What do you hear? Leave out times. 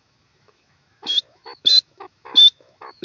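Grey francolin calling.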